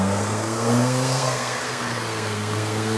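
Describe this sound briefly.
An engine speeding up.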